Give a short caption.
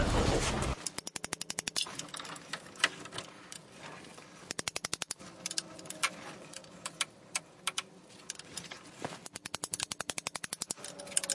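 Ratchet wrench clicking in quick bursts, again and again, as the engine-mount bolts are turned loose.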